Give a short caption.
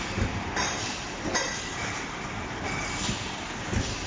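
HX-720 automatic plastic cup forming machine running: a steady mechanical clatter.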